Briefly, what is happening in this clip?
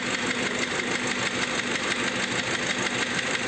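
Cummins diesel engine being started.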